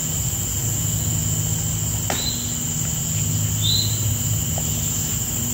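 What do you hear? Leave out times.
Summer woodland insect chorus: a steady high-pitched drone of crickets.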